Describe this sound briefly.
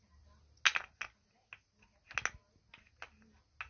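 Wooden shape pieces clacking against each other and against the wooden pegs and base of a shape-sorting stacker board as a toddler fits them on: a string of sharp, irregularly spaced clacks.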